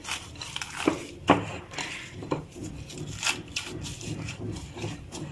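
Cling film being pressed and rubbed around the rim of a ceramic bowl by hand, with scattered rustles and a few sharp clicks. The sound cuts off suddenly near the end.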